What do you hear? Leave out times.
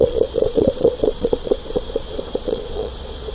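Bassman Mumbler spinnerbait heard underwater as it is retrieved.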